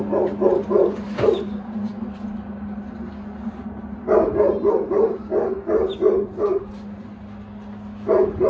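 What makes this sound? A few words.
dog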